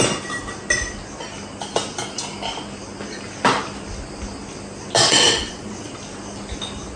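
Cutlery and dishes clinking: scattered short clinks and knocks, the loudest a quick cluster about four and a half seconds in, over a faint steady chirring of crickets.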